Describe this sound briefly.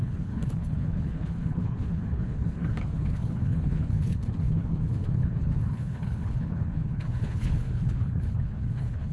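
Car cabin noise while driving.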